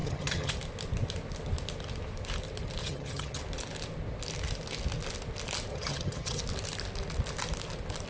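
A chocolate bar's plastic wrapper crinkling as it is torn open by hand, then the inner foil being peeled back, in a run of irregular crackles.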